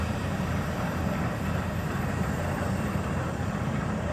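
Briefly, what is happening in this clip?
Steady low rumble of running machinery.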